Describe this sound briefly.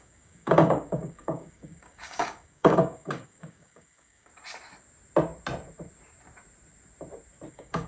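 Clear plastic storage box and its lid clicking and knocking as makeup sponges are handled and packed into it and the box is set on the vanity top: a series of separate short knocks and rattles with light rustling between them.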